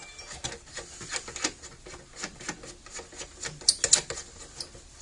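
Small irregular clicks and rubbing of a terminal knob being screwed by hand onto the freshly oiled threaded output terminal of an electric fence energizer, with a couple of sharper clicks about four seconds in.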